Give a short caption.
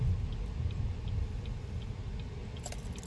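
Steady low rumble of road and engine noise inside a moving car's cabin.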